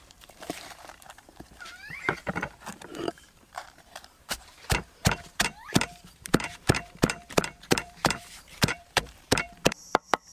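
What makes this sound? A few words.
mortar and pestle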